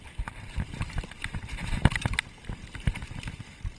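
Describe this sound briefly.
Mountain bike rattling and knocking over a bumpy dirt trail.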